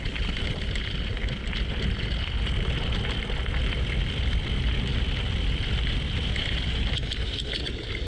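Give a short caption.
Tyres crackling and crunching over a gravel forest track, with wind rushing on the microphone.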